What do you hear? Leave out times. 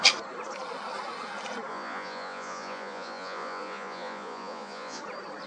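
Waterbirds calling on a lake.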